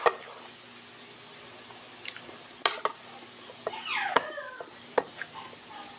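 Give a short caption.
A metal spoon and fingers clinking and scraping against a ceramic plate while eating, in a handful of sharp separate clinks.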